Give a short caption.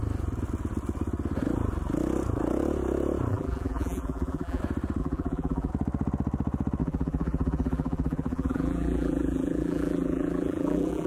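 Single-cylinder dirt bike engine running under riding load.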